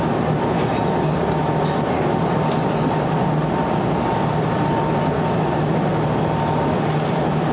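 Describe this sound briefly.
Sanyo Electric Railway electric multiple unit running along the line.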